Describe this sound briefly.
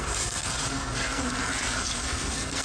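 Rumbling handling noise from a phone carried at walking pace, over a faint steady hum.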